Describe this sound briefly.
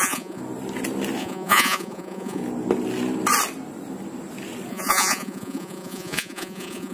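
A reused metal tin can clinking and knocking as potting soil is pressed down into it by hand. The sharp metallic knocks come at irregular intervals, some of them in quick pairs, over a low steady hum.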